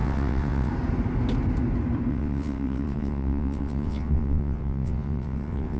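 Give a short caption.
Steady road and engine noise heard inside a moving car's cabin: a low, even rumble from the car cruising along a paved highway.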